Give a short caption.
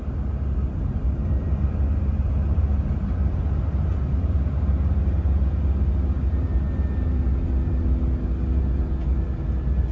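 Daihatsu Hijet S110P kei truck's small three-cylinder engine and tyres heard from inside the cab while cruising at a steady 65–70 km/h: a constant low drone with a faint whine above it.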